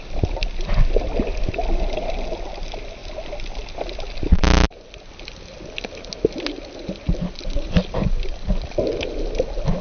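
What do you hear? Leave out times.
Underwater sound picked up through a waterproof camera housing: muffled rumbling and gurgling water that swells and fades, with scattered faint clicks.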